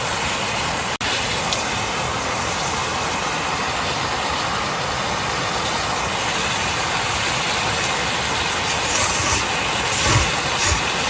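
Steady hiss of a gas camp stove burning under a cast-iron Dutch oven of steaming yakisoba, with a momentary dropout about a second in and a few short knocks and rustles near the end.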